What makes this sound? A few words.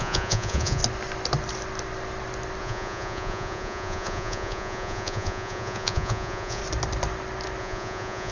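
keyboard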